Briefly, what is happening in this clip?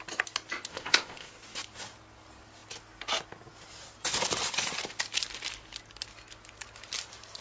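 Plastic packaging bags crinkling and rustling as small parts are unpacked and handled, dense for long stretches.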